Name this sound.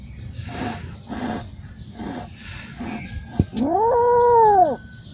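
cat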